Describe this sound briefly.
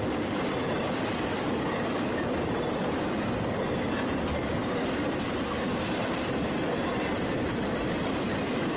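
Intermodal freight train's double-stack well cars rolling past close by: a steady, loud rumble and clatter of steel wheels on rail that does not let up.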